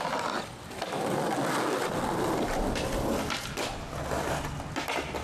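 Skateboarding on stone paving: polyurethane wheels rolling over the tiles, with a series of sharp clacks as the board pops and lands on the ground.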